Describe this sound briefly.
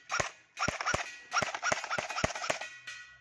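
All-plastic Umarex Heckler & Koch UMP airsoft replica firing about fourteen rapid single shots in two strings.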